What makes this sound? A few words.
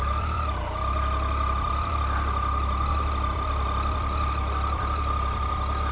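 motorcycle engine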